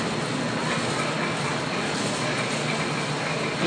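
Steady hair-salon background noise with faint voices, and a brief sharp sound just before the end.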